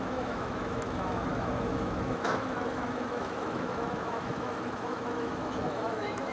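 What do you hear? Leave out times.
A river cruise boat's engine running steadily, heard from inside the boat as a constant hum under a wash of noise.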